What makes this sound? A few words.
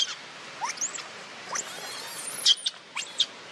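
baby monkey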